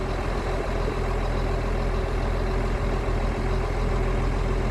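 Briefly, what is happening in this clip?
Scania R 8x4 truck's diesel engine running steadily at idle.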